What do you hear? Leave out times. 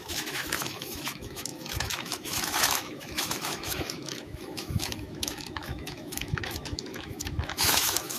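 Thin Bible pages rustling and crinkling as they are leafed through by hand to find a passage, with a couple of louder swishes of turning pages.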